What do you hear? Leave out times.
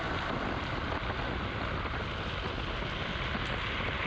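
Wind rushing over an action camera's microphone together with the low rumble of a drift trike's wheels rolling fast down wet asphalt, continuous and loud, easing briefly a few times.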